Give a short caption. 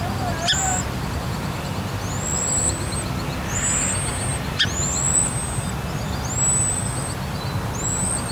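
Small songbird calls.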